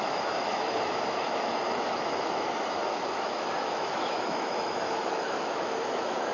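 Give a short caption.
Steady rush of water flowing out of concrete drain culverts, an even noise with no breaks, with insects trilling in a steady high tone above it.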